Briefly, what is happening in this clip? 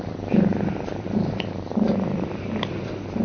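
Domestic cat purring steadily as it is petted.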